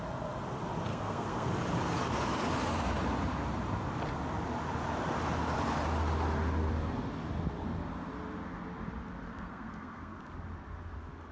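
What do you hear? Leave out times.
About five cars passing one after another on a road, each a swell of engine and tyre noise that rises and fades away.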